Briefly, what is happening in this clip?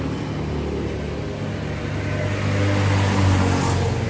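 Motor vehicles passing by on a road, engines swelling up and fading away.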